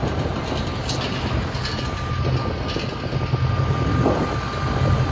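Moving vehicle's engine and road noise: a steady low rumble that slowly grows louder, with a few short rattles.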